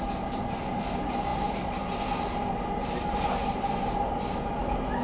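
Stockholm metro train running, heard from inside the car: a steady rumble with a humming tone. From about one and a half seconds in there are several short, high-pitched squeaks.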